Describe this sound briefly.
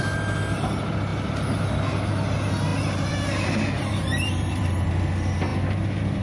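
Hitachi UH083 long-arm excavator's diesel engine running steadily with a deep hum, with a few sharp knocks from the working machine.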